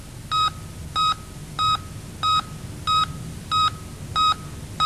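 Heart monitor beeping once per heartbeat: short high beeps in a steady, even rhythm, about three every two seconds, marking a normal regular heart rhythm.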